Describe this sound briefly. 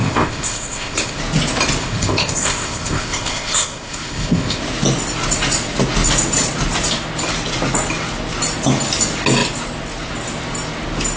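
Close-up chewing and crunching of a grilled chicken spinach salad, heard as many short, irregular crackling bursts.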